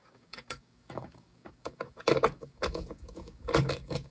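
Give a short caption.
Hand screwdriver backing out the small screws that hold a turntable's motor control board, making a run of irregular light clicks and ticks.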